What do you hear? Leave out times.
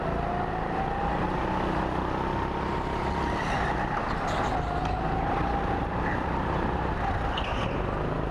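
Go-kart running at speed, heard close up from the kart itself: a steady motor noise whose pitch rises and falls as it speeds up and slows through the corners, with a few brief high squeals.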